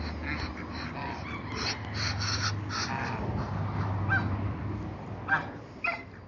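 Light Brahma chickens calling: a run of short clucks and squawks, then three sharp, loud calls near the end.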